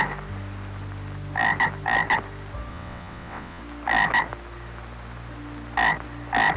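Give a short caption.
A frog croaking.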